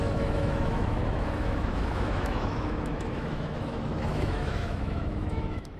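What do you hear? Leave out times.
Motorcycle engine and wind noise while riding in traffic.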